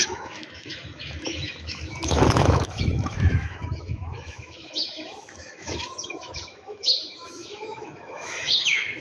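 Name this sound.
bird flock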